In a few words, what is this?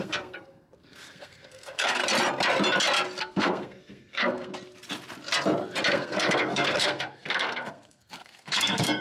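ratchet wrench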